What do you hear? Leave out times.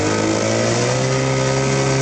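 Small outboard kicker motor running on a pontoon boat's transom, in gear and pushing water.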